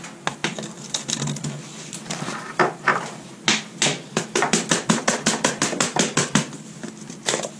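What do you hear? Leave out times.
Light plastic clicks and knocks as a small electric blade coffee grinder and paper filters are handled.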